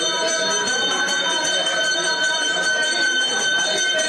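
Temple bells ringing continuously in a steady sustained ring, with people's voices underneath.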